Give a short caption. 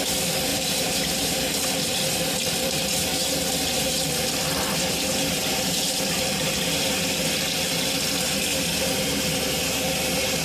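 Kitchen sink faucet running steadily, the stream splashing over hair and hands as the hair is wetted and rinsed under the tap, with a steady tone under the rush of water.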